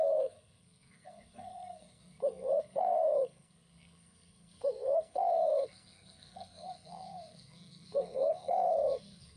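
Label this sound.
dove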